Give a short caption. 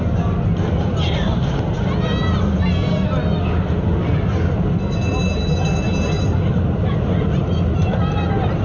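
Many saloon stock car engines running together on the grid, idling and blipping.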